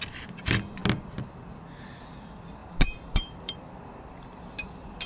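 Chrome-vanadium steel ring spanners clinking against one another as they are handled: a couple of light knocks, then two sharp metallic clinks with a short ring about three seconds in, and a few softer taps after.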